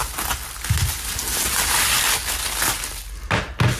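Plastic bubble wrap crinkling as a phone is unwrapped from it by hand, followed by two sharp knocks near the end as the phone is set down on a wooden desk.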